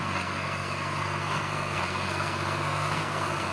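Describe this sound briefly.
John Deere 8410 tractor's six-cylinder diesel engine running steadily under load as it pulls a New Holland BB9080 big square baler baling corn stalks, with the baler's machinery working alongside.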